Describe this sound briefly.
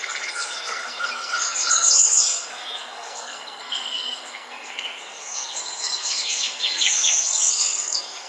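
Several songbirds singing over each other: quick chirps and rapid trills with a few held whistled notes, over a faint steady hiss of outdoor ambience.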